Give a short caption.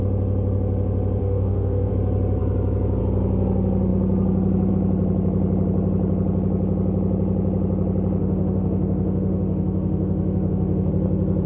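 A 2020 Ram 1500's 5.7-litre Hemi V8 idling just after a cold start, heard at the exhaust with the mid muffler and resonator deleted, so the exhaust note is loud and rumbling.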